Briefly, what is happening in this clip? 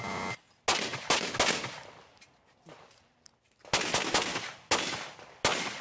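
Pistol shots fired in quick strings during a practical-shooting (IPSC) stage, with short pauses between strings as the shooter moves and reloads.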